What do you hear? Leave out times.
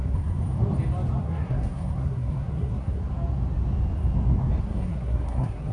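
Steady low rumble of an MTR East Rail Line R-Train, a Hyundai Rotem electric multiple unit, running on the line, heard from inside the passenger car.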